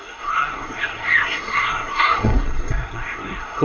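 Frogs calling around flooded ground: many short, repeated calls overlapping. A low rumble comes in about halfway and lasts about a second.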